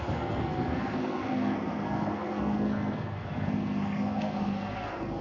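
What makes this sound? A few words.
truck engine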